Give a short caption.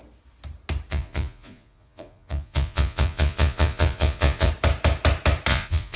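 Hammer driving nails into a wooden window frame.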